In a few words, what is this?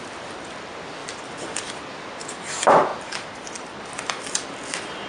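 brush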